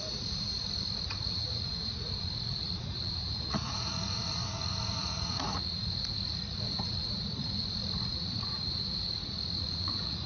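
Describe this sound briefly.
Crickets chirring in a steady, high-pitched trill, over a low steady hum.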